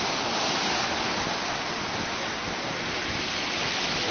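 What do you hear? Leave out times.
Surf breaking and washing up the sand, a loud, steady rush of waves.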